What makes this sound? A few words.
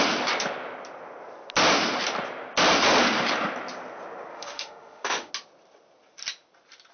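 pistol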